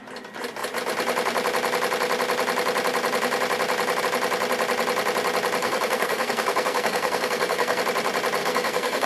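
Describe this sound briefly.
SWF multi-needle embroidery machine starting up: a short beep and a few clicks.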